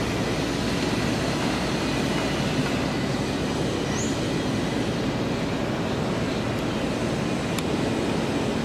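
KAI Commuter electric commuter train running past the platform at close range: a steady rumble of traction motors and wheels on rail. Two brief high chirps cut in, one at the start and one about four seconds in.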